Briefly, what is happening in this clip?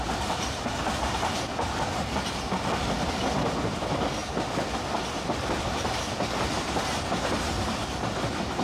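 Passenger train running, heard from inside a coach: the steady noise of the wheels on the track.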